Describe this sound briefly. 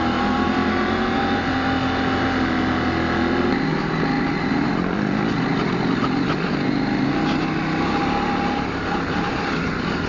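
Adventure motorcycle engine running steadily while riding.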